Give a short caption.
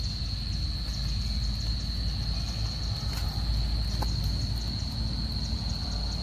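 Insects singing steadily in one high, even tone, with a quicker ticking chirp above it, over a constant low rumble.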